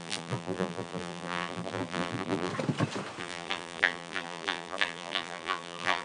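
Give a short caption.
Great Dane puppies' paws and claws pattering and tapping on wooden boards and concrete as they scuffle.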